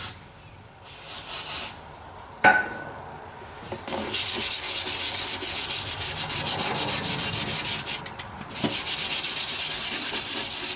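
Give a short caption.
A Scotch-Brite pad scouring the lower liner sealing surface inside the cast-iron block of a CAT D13000 engine, with brake cleaner, to clean up the machined seal area.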